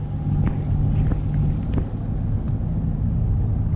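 Sailboat's inboard engine running steadily with a low hum as the boat motors through the lock chamber, with a few light ticks in the first three seconds.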